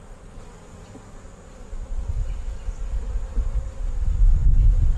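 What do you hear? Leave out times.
Honeybees buzzing around an open nuc hive, a steady hum, as wooden frames are handled.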